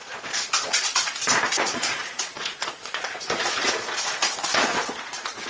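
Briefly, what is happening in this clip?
Packaging being handled and opened by hand: irregular crinkling, rustling and sharp crackles and clicks.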